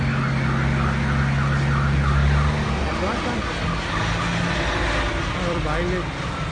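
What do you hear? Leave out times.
Street traffic: a steady low rumble of vehicle engines.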